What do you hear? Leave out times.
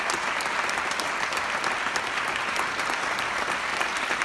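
Audience applauding steadily: many hands clapping together without a break.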